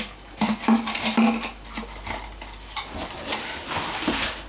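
Unpacking handling noise: a cardboard tube being handled, with three sharp knocks in the first second and a half, then soft scraping and a brief rustle near the end.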